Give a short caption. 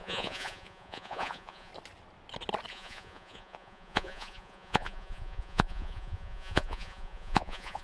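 Hatchet chopping into lake ice to open a fishing hole.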